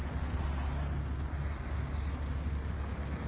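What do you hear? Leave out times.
Road traffic: cars running at low speed with a steady low rumble.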